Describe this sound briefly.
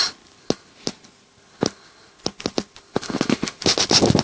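Dry leaves of a potted plant rustling and crinkling in irregular bursts, with scattered sharp clicks, as a green iguana climbs and shifts about in it.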